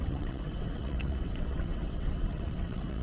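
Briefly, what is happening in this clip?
Clear baijiu poured from a glass bottle into a ceramic bowl in a thin stream.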